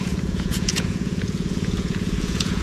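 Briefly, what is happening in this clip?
A small engine running steadily at an even pitch.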